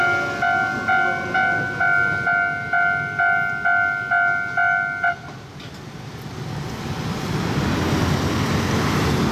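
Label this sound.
level crossing bell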